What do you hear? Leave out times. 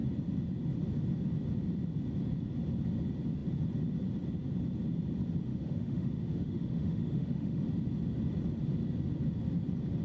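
Steady roar of an Airbus A321-211 in flight, its CFM56 turbofan engines and the rushing air heard from inside the cabin, with two faint high steady tones on top.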